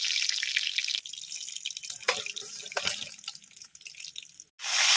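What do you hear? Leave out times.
Fish pieces deep-frying in hot oil in a wok.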